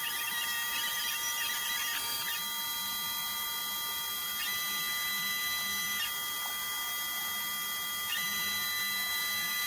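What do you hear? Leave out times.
Snapmaker's stepper motors whining as the blade-holder toolhead traces curved puzzle cuts through foam board, the pitch wavering with each curve.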